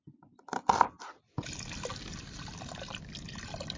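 A couple of knife knocks on a cutting board, then, from about a second in, a steady stream of water poured from a kettle into a cast-iron pot of cut potatoes and onion.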